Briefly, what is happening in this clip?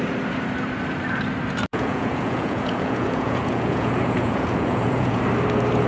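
A running engine hums steadily under a loud, even rushing noise.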